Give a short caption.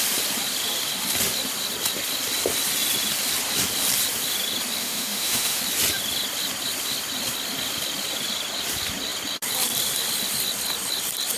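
Insects chirring steadily in a pulsing high tone.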